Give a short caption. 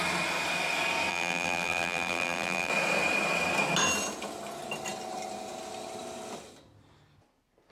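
Horizontal bandsaw cutting 1045 steel bar under coolant, a steady high whine over the running saw.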